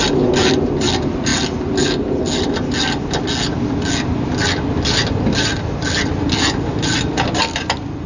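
Ratchet wrench clicking in quick back-and-forth strokes, about two a second, as bolts on a Tecumseh lawnmower engine are run down. There is a short pause near the end.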